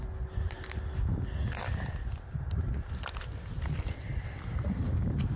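Footsteps on rough, jagged lava rock, with a few irregular sharp clicks and scrapes of stone, over wind rumbling on the microphone.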